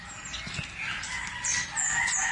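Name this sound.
rooster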